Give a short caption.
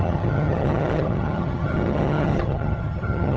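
Electric commuter trains crossing a Japanese level crossing.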